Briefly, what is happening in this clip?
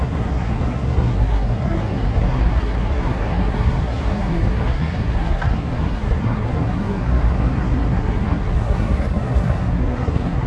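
Steady city traffic noise at a wide road intersection: cars passing with a continuous low rumble.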